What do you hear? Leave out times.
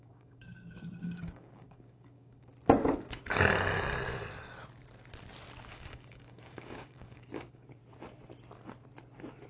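Close-miked chewing of a salted napa cabbage wrap with raw oysters and boiled pork.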